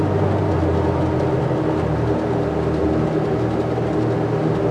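An old CD-ROM drive spinning and reading the Windows Server 2003 install disc, a steady whirr whose low hum shifts in pitch a few times as the disc speed changes. The drive is noisy and squeaky, a sign that its mechanism is dry and needs greasing.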